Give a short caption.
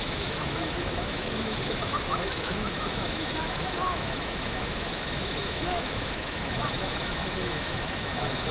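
Crickets chirping at night.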